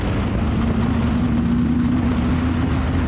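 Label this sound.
race car engine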